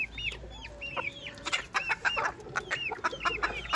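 Chickens calling: a quick run of short, high, arched cheeps repeating several times a second, mixed with a few sharp clicks in the second half.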